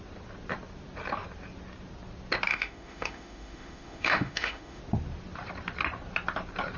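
Hard plastic parts of a vacuum's brush roll assembly clicking and knocking as they are worked loose by hand. Scattered clicks, with one sharp, louder click about four seconds in and a quick run of small clicks near the end.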